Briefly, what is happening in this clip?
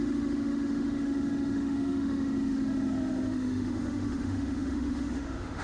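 Nissan Diesel KG48U truck crane's 12.5-litre turbocharged intercooled PF6TB diesel engine pulling on the road through its manual gearbox.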